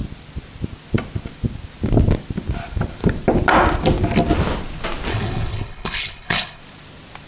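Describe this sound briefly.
Small metal clicks and knocks of a brass wick lighter being capped and set down on a wooden workbench, in two busy spells.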